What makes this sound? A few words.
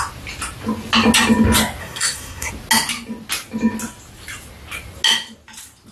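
cutlery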